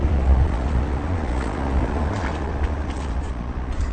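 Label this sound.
ambient rumble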